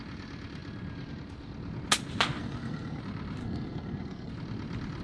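A PCP air rifle (FX Impact) fires once about two seconds in, a sharp crack, followed about a third of a second later by a softer crack: the slug striking the bird in the tree. A steady low rumble runs underneath.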